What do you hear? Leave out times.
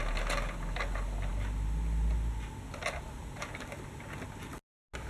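Plastic toy tram rolling along plastic toy track, its wheels clicking and rattling irregularly.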